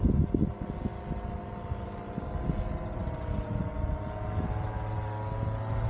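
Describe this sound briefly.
Paramotor engine and propeller running steadily overhead, its pitch wavering slightly.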